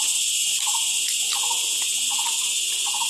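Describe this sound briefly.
Steady high-pitched insect chorus, with scattered sharp clicks.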